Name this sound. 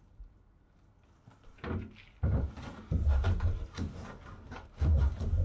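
van panel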